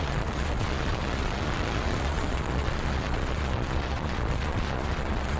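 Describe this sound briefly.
Wind buffeting the microphone on a moving motorcycle, with the bike's engine running underneath: a loud, steady rush with no breaks.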